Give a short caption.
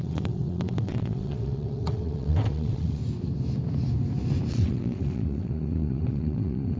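Road and engine rumble heard from inside the cabin of a moving car.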